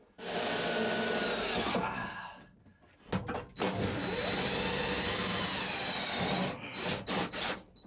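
Cordless drill driving self-tapping screws through a sheet-metal bracket: two long runs of the motor whine, the first about a second and a half, the second about three seconds with the pitch wavering under load, then a few short clicks near the end.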